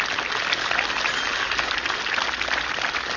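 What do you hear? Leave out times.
Crowd applause.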